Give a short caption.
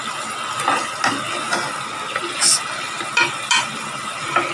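Steel spoon scraping and clinking against a metal cooking pan while scooping cooked vegetables.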